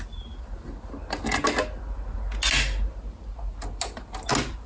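Mechanical clicks and clacks of a Dual C844 cassette deck's cassette compartment being opened and the tape cassette taken out. There is a cluster of clicks, the loudest clack about two seconds in and another sharp one near the end.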